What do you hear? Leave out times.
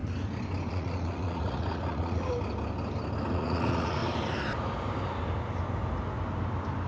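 Outdoor vehicle noise.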